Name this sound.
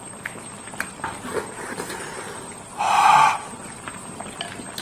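eating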